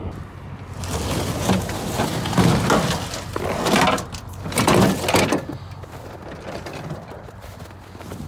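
Several scrapes and knocks from a wheeled dolly being handled in a snowy pickup bed, the two loudest about two and a half and five seconds in, then only quieter movement.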